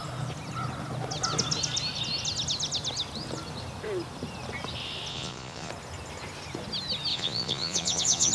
Soundscapes > Nature
Birds in eastern Ontario
Taken in an Ontarian wetland. Tascam DR-60 RodeNTG3
nature, birds, aviary, bird, birdsong, field-recording